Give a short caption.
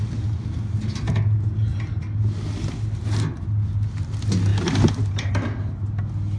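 Scattered metal clinks and scrapes of tongue-and-groove pliers working a nut on a steel mesh garden cart frame.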